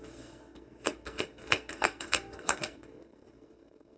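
Tarot cards being shuffled by hand. A faint rustle, then a run of about ten quick, sharp card snaps over two seconds that stops about three seconds in.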